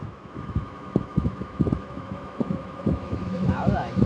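Irregular soft thumps and clicks from a computer mouse and desk being handled, several a second. A steady thin electrical whine runs underneath.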